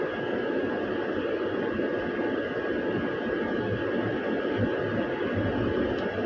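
Steady cabin hum and hiss of a trolleybus standing in traffic, its onboard equipment running, with a thin steady high whine and a few low hum pulses in the second half.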